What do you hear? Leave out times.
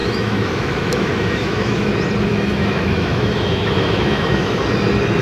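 Steady low engine drone heard from afar.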